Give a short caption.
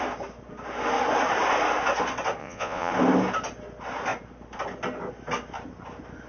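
Glass jugs and carboys being slid and set down on a wooden shelf.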